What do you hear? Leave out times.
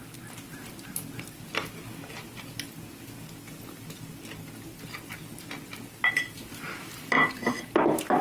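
A fork clinking and scraping against a plate.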